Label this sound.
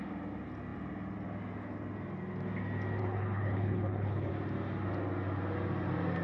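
airplane engine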